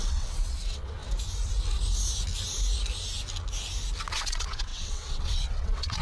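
Aerosol spray-paint can hissing as paint goes onto a brick wall, with two short runs of quick rattling clicks in the second half. A steady low rumble lies underneath.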